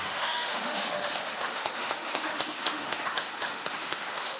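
Scattered clapping from a small audience, sharp irregular claps picking up about two seconds in, over low crowd chatter.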